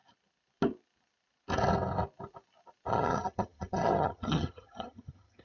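Pencil lead scratching along the edge of a ruler on paper, in three drawn strokes in the second half, with a single sharp click about half a second in.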